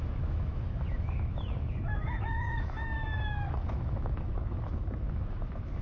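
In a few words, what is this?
rooster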